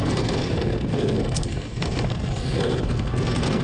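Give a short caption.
Family roller coaster train running along its tubular steel track, heard from onboard: a steady loud rumble and clatter of the wheels.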